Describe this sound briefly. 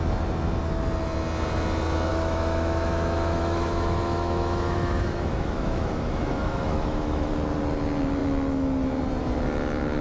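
Yamaha R25 parallel-twin engine through a Proliner TR1R slip-on exhaust while riding: the revs climb.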